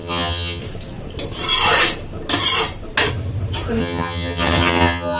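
A metal spoon scraping and clinking against a cooking pot in several separate strokes as a thickening curry is stirred.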